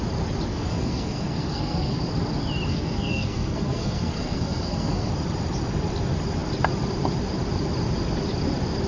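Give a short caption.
Outdoor ambience: a steady high insect buzz over a low, even background rumble.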